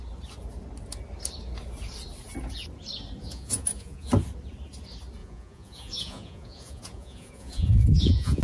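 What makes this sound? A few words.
drill press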